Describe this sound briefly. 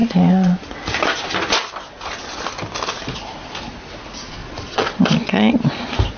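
Paper scraps being picked up, handled and pressed down by hand, with short irregular rustles and crinkles.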